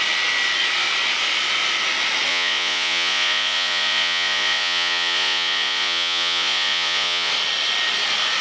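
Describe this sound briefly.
Electric sheep shears running steadily with a high buzz as the cutter works through a ram's wool fleece.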